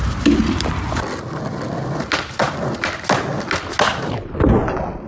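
Skateboard on asphalt: a run of sharp clacks and knocks, about ten in three seconds, as the board and wheels strike the road during tricks. A low rumble comes before it at the start.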